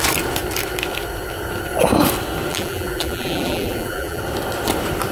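Hands handling parts on a workbench: scattered light clicks and taps, with one louder dull knock about two seconds in and a sharp click just after.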